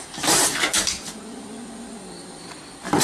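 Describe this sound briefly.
Kitten hissing and spitting in about four short sharp bursts.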